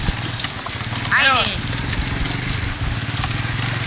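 Small dirt-bike engine idling steadily with a low, even putter, and a short high call that falls in pitch about one and a half seconds in.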